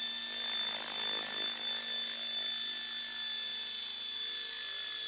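Electric RC helicopter's motor and rotors running in a steady high whine as it hovers low. A lower hum under the whine fades out about one and a half seconds in.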